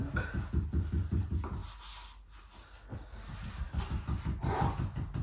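A man's heavy, effortful breathing and low grunts as he strains to lift himself from a wheelchair onto a bed. The effort comes in two spells with a short lull about one and a half seconds in.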